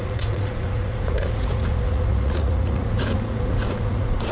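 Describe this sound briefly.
A wooden pencil being sharpened in a pencil sharpener.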